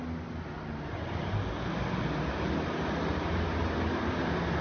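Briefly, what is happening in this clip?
Taiwan Railway DR2700 diesel railcars pulling out of the station and passing close by: a steady low diesel engine drone with wheel and rail noise.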